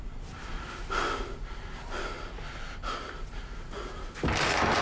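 A man's agitated breathing: short, faint breaths about once a second, then a louder, longer rushing noise about four and a half seconds in.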